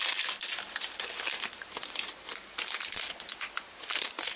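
Foil Pokémon TCG booster pack crinkling and crackling in irregular snaps as it is gripped and torn open by hand.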